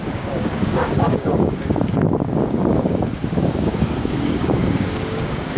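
Cars driving past on a street: steady tyre and engine noise from passing traffic.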